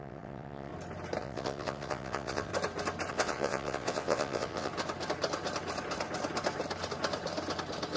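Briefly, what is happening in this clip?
A cardboard parcel being unpacked.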